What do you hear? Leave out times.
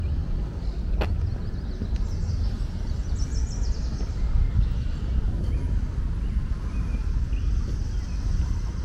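Outdoor park ambience.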